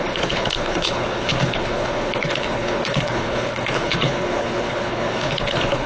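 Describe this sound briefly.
Computer keyboard being typed on: irregular clicking keystrokes, some in quick runs, with short pauses between.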